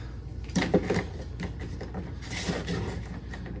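Plastic action figure being handled and stood on a tabletop: a few faint clicks and taps of plastic.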